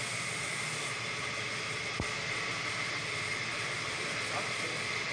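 A steady, even hiss of moving air with no rhythm, broken by one sharp click about two seconds in.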